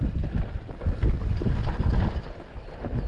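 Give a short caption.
A mountain bike rolling down a dirt singletrack trail, its tyres and frame giving a steady stream of rattles and knocks, with wind buffeting the microphone.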